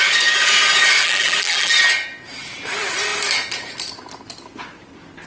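A drill spinning a three-stone cylinder hone inside a cylinder bore of a Chevrolet L83 5.3 V8 block, the diesel-wetted stones grinding against the cylinder wall to break the glaze. It stops suddenly a little over one and a half seconds in, followed by a few light clicks and knocks as the hone is handled.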